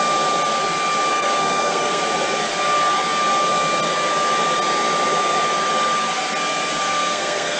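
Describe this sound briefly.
Hand-held hair dryer running steadily, a rush of blown air with a steady whine over it, used to push wet acrylic paint across a canvas.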